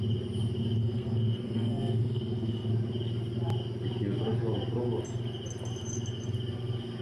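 Crickets trilling steadily over a low, steady hum. About three and a half to four and a half seconds in comes a brief patch of soft scuffling from two cats play-fighting on a tiled floor.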